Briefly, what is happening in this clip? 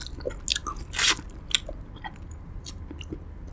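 Close-miked chewing and biting of roasted pigeon and rice eaten by hand, heard as irregular sharp clicks and short smacking strokes.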